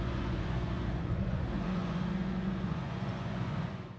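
An engine running steadily with a loud, even hiss over it.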